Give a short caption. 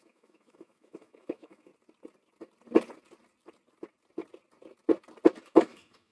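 Audience applause in a meeting room, heard as sparse, uneven claps rather than a full wash.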